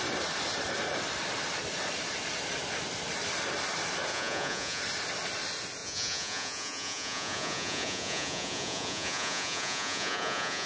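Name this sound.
pressure washer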